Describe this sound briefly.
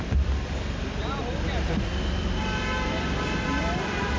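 Traffic rumble and overlapping voices.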